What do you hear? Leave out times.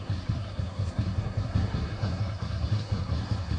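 Sport quad bike's engine idling with a steady drone.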